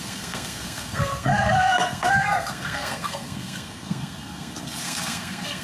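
A rooster crowing once, a held call of about a second and a half starting about a second in, with a few light clinks of metal dishes.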